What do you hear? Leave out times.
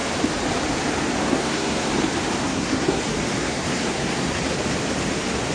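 Small mountain-stream waterfall pouring over and between boulders.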